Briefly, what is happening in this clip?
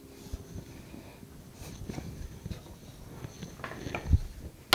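Plywood cajon panels being handled and fitted together on a wooden workbench during glue-up, with scattered light knocks and clicks.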